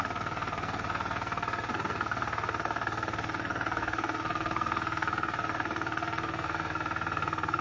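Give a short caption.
Super Kama 14 hp engine on a Boyeth turtle mud boat running steadily under load as it drives the boat through deep mud.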